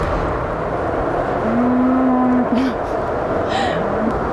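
Holstein mother cow mooing once, a long low call about one and a half seconds in that bends in pitch as it ends, while her calf is being handled. A steady low hum runs underneath.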